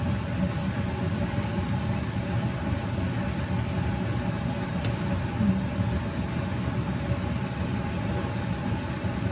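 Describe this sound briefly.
Steady hum and hiss of a running fan motor, with a few faint tones held level and no change in speed.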